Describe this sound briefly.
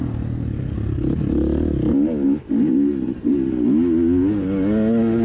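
KTM enduro dirt bike engine under way on a tight trail, revving up and down over and over as the throttle is opened and shut.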